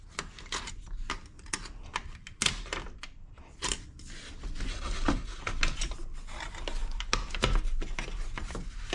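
Irregular clicks, taps and knocks of plastic wiring connectors, clips and the rubber intake hose being handled and worked loose by hand in the engine bay.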